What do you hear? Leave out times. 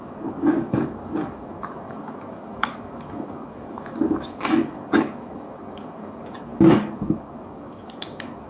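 Small black plastic charging accessories, a multi-port connector holder with its adapters and cable, handled on a table: scattered light clicks and taps.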